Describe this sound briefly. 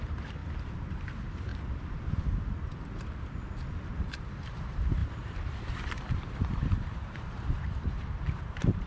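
Wind buffeting the microphone with a low rumble, over scattered sharp crackles and snaps from a small stick fire in a pot stove being fed by hand, a few louder than the rest.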